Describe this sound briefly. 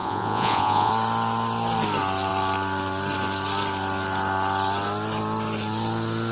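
Engine of a handheld brush cutter running hard while mowing grass. Its pitch sags and recovers over and over as the blade takes the load of the grass.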